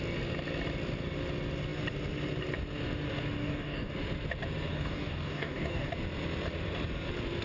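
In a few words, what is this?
motorcycle engine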